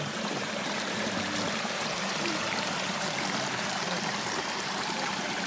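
Small stream running over stones in a shallow channel, a steady rush of water.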